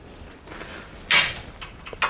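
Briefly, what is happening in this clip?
Light clicks and knocks of small hardware being handled and fitted: an M6 button-head bolt and nut going into the door hinge bracket.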